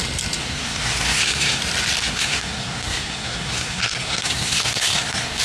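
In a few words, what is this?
dry leaves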